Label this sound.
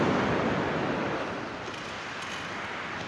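wind and surf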